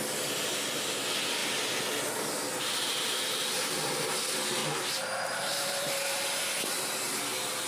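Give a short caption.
Vacuum cleaner running steadily while its nozzle is worked over a cat's fur, the suction hiss shifting as it moves.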